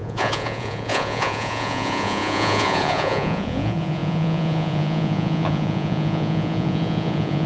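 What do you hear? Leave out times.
Vehicle engine running steadily.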